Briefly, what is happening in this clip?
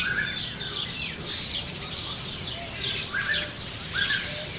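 Small songbirds chirping continuously, with many short, quick calls overlapping one another.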